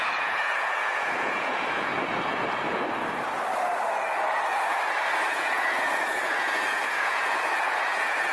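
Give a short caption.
SNCF Corail passenger coaches rolling past at speed.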